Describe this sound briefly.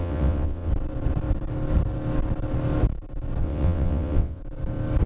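Boat's motor running steadily at cruising speed, heard from inside the pilothouse cabin.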